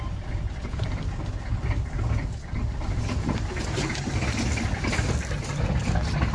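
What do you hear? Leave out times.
GM 6.5-litre diesel V8 being cold-started on a battery of doubtful charge.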